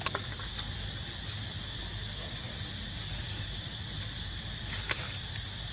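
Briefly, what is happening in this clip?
Steady high drone of insects.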